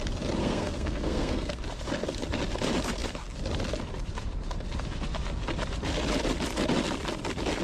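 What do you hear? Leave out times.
Snowboard edges scraping and chattering over firm snow.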